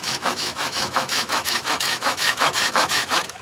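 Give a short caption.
Hand saw cutting through wood with quick back-and-forth strokes, in several runs broken by short pauses.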